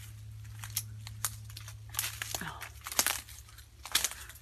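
Footsteps crunching and snapping through dry leaf litter and twigs, with several sharp cracks between about two and four seconds in, over a low steady rumble.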